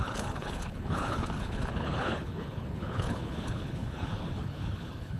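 Wind buffeting the microphone as a mountain bike descends a dirt trail at speed, with surges of tyre noise and scattered clicks and rattles from the bike.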